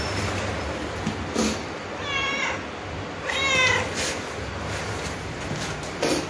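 Tabby-and-white cat meowing: two clear meows about a second apart near the middle, then a fainter one later, over a steady background hiss.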